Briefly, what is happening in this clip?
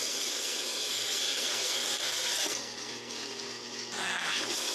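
A Taig lathe parting off a large steel bar with a spring parting-off tool: a continuous rattling, grinding cutting noise.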